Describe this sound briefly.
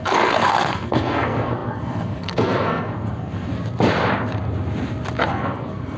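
Hands scooping and squeezing dry, grainy powder in a bowl.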